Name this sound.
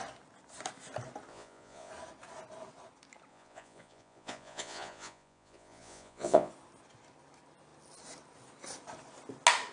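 cordless drill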